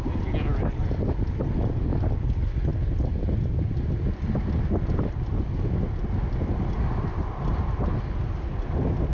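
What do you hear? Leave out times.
Wind buffeting the microphone of a bicycle-mounted camera during a fast downhill ride: a loud, steady rush with a heavy low rumble throughout.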